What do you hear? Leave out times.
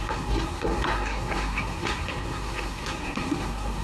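Eating at a table: scattered light clicks and taps of fingers and a spoon on a ceramic plate.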